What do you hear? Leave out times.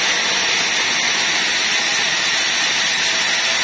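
Large sawmill band saw running steadily while sawing red meranti timber into boards: an even, loud machine noise with a faint steady high whine.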